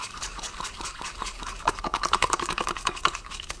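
A stick stirring acrylic pouring paint fast in a small plastic cup, knocking and scraping against the cup wall in a rapid run of irregular clicks.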